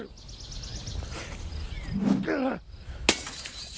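A sudden sharp crash like something breaking, about three seconds in, after two short vocal exclamations.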